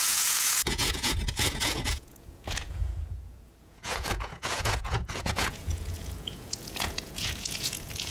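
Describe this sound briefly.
Chef's knife cutting an onion on a wooden cutting board, in a run of sharp knocks.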